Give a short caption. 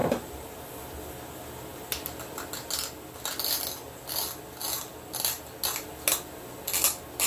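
Copper-tipped pressure flaker snapping small flakes off the edge of a knapped stone blade.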